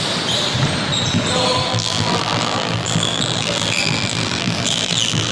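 Basketball game on an indoor court: the ball bouncing again and again on the floor, with many short, high sneaker squeaks over a noisy hall background.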